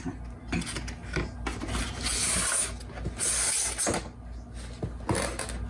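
Cardboard graphics-card box slid out of its cardboard outer sleeve: two long rubbing scrapes, about two and three and a half seconds in, among light taps of cardboard, and a sharper knock near the end as the box is set down.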